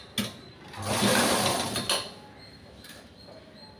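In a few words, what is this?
sewing machine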